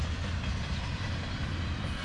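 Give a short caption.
Double-stack intermodal freight cars rolling past: a steady low rumble of steel wheels on rail.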